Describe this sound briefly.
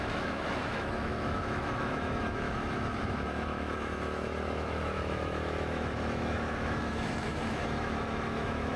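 ATV engine running steadily at cruising speed, a constant loud drone.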